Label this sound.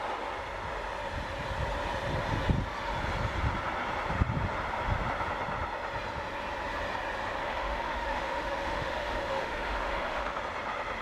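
freight train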